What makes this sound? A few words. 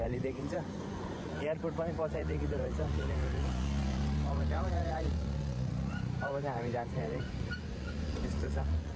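speech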